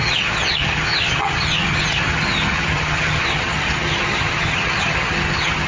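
A small bird peeping: short, high, falling chirps, about two or three a second, that stop about two and a half seconds in.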